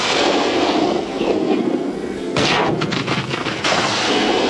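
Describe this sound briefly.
Battlefield artillery.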